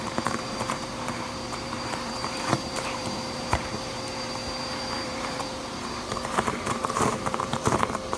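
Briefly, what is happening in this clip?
Vacuum cleaner running steadily with a hose wand, with a steady high whine, sucking up loose tissue paper squares from carpet. The paper crackles and rattles as it is pulled into the hose, in clusters of quick clicks that come and go.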